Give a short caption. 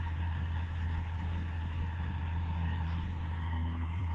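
Diesel tractor engine running steadily under load while tilling, a constant low hum with no change in pitch.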